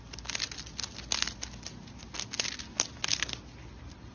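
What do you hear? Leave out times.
Hamster nibbling a wafer biscuit: quick, crisp crunching clicks in irregular bursts, with short pauses between bites.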